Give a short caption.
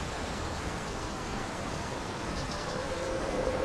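Steady rushing noise, like wind or a designed ambience, slowly growing louder.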